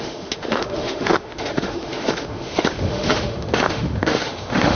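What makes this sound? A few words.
footsteps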